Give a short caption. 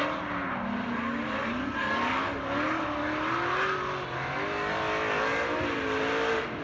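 Drift cars' engines revving high in tandem, the pitch rising and falling over and over as they slide through a corner, with tyres squealing.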